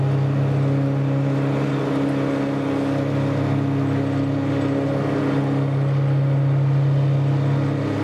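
Tractor engine running at a steady pitch while powering a 12-foot Woods Turf Batwing rotary mower.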